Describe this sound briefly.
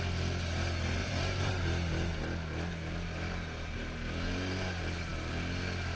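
Can-Am Outlander XMR ATV's V-twin engine running while crawling through swamp mud, its pitch rising and falling with the throttle a few times.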